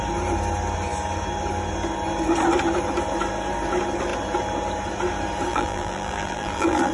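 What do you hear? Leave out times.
MIUI 43 rpm cold-press slow juicer running: a steady motor whirr with scattered sharp cracks and clicks as the auger crushes fruit pieces.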